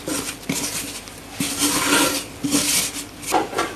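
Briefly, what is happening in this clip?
Gloved hand scraping sticky scone dough out of a mixing bowl onto a floured worktop.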